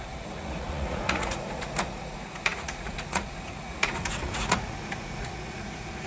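HP LaserJet P1102 laser printer running a print attempt: a steady motor hum with a string of sharp mechanical clicks from about a second in to nearly five seconds in. The pickup mechanism works but fails to pull paper from the tray, the misfeed that ends in a load-tray error.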